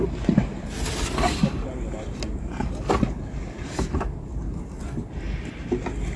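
Fishing tackle being handled at the bankside: scattered light knocks and clicks, with a brief rustling hiss about a second in.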